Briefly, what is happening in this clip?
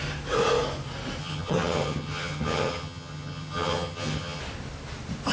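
A person breathing hard during bodyweight exercise (inchworm push-ups).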